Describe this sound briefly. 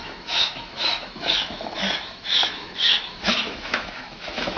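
Moluccan cockatoo hissing at a cat in a threat display.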